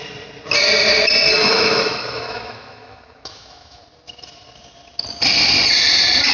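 Badminton rally in a sports hall: two sharp racket strikes on the shuttlecock in a quieter stretch, between two loud sudden bursts that echo and fade slowly. The second burst begins about five seconds in.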